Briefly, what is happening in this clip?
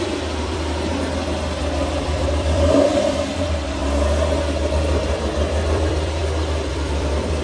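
Chevrolet Camaro SS's V8 engine running at idle, a steady low rumble.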